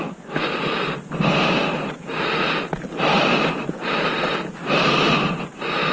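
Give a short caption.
Heavy, rhythmic panting close to the microphone, in a quick, even rhythm: a hiker breathing hard from the exertion of climbing a steep granite slope.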